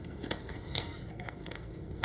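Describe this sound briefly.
Trading cards and clear plastic card holders being handled on a table.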